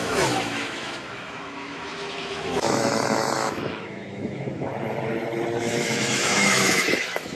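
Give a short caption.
Two-stroke Rotax kart engines running on track: a kart goes by with its engine note falling.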